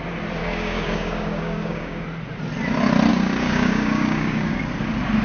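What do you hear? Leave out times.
Steady background noise of passing road traffic.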